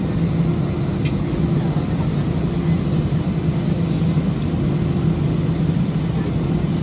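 Airbus A319 jet engines at takeoff thrust, with the wheels rumbling on the runway during the takeoff roll, heard inside the cabin. The sound is a steady low rumble with a constant low hum.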